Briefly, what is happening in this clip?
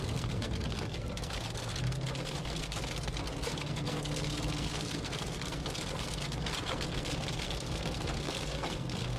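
Heavy rain pelting a moving car's windshield and body, heard from inside the cabin as a loud, steady rush.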